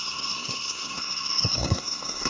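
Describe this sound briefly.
3018 PRO desktop CNC engraving with its blue diode laser: the stepper motors give a steady high whine of several tones that shift as the head moves, with a few faint clicks.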